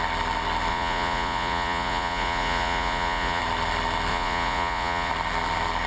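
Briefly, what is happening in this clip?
Paramotor engine running steadily in flight.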